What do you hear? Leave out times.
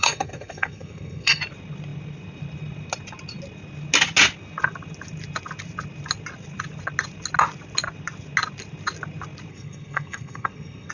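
A metal fork clinking and scraping against ceramic bowls and plates as chopped vegetables are scraped in and stirred together. The sound is made of irregular sharp taps.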